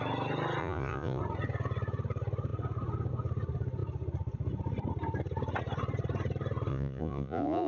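Small motorcycle engine running steadily as the bike rolls along.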